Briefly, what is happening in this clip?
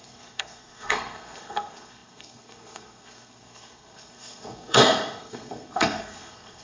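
Small metal tool parts being handled and hand-tightened on a lathe grinding attachment as a grinding wheel is fitted to its spindle: scattered clicks and knocks.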